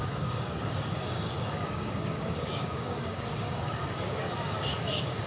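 Crowded street in steady, continuous din: many voices and motorbike engines mixed together. A few short, high horn beeps come through, two in quick succession near the end.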